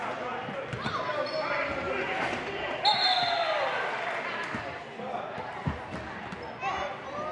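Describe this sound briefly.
Basketball thudding on a gym's hardwood floor and hoop during free throws, the hits echoing around the hall.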